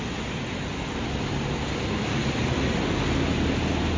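Street traffic on a wet road: steady tyre hiss, with a truck's engine drone growing louder near the end as it passes close by.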